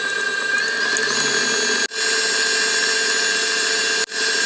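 Stand mixer motor running at medium speed with a steady high whine, its flat beater creaming butter and sugar in a steel bowl. The sound drops out twice for an instant.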